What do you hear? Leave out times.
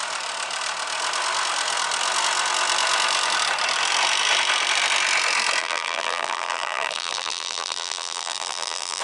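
AL-KO 380 HM Soft Touch reel hand mower, freshly back-lap sharpened, cutting grass: its spinning reel snips the grass against the bed knife in a dense, fast whirring rush.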